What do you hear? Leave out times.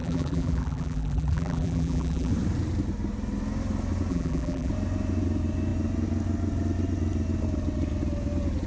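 Quad bike (ATV) engines running, loud and steady.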